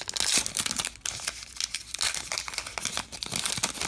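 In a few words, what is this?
card pack wrapper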